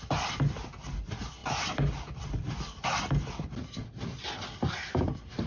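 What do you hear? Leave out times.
Light knocks and rubbing on wood, as in kitchen handwork at a wooden board.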